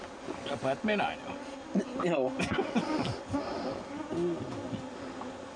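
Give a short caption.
Mosquitoes whining steadily around the microphone, a thin continuous buzz.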